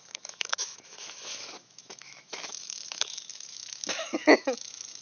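A dog scuffles and scratches on concrete, its claws clicking as it paws and rolls beside a cicada. There is a short, louder burst about four seconds in.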